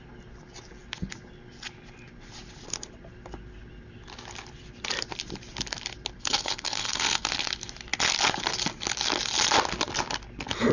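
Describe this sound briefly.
A foil trading-card pack crinkling and being torn open by hand.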